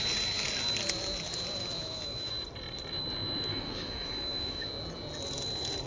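Electric whine from a 1/10-scale RC rock crawler's 2200kv brushless motor and ESC: one steady high tone while the truck crawls slowly. Over it, tyres and chassis scrape on granite, loudest in the first second and again near the end.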